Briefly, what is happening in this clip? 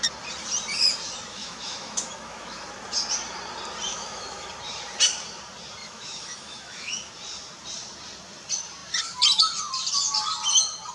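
Birds chirping and squawking over a steady background hiss.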